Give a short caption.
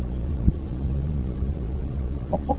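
Chickens clucking over a steady low mechanical hum.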